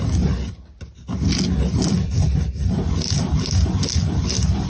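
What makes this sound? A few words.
crayon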